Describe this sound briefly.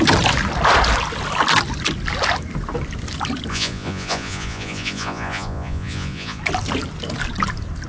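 Water slapping and splashing against a small outrigger boat's hull and floats as it rocks on choppy water.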